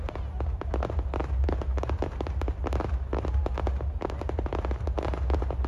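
Fireworks bursting close overhead: a dense, rapid crackling and popping of many small reports, over a steady low rumble.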